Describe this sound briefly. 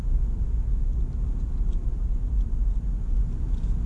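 Steady low rumble of a car being driven, engine and road noise heard from inside the cabin.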